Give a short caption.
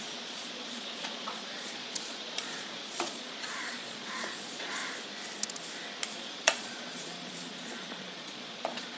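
Wooden spatula stirring dry semolina roasting in a steel pot: faint scraping and rustling, with occasional light knocks of the spatula against the pot.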